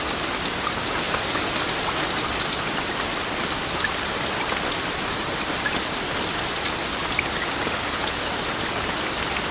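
Heavy rain pouring steadily, a dense even hiss with scattered sharper drop ticks.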